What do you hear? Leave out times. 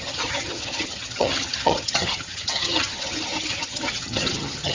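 Dried anchovies sizzling in hot oil in a wok, stirred and turned with a metal spatula that scrapes and clicks against the wok again and again over a steady frying hiss.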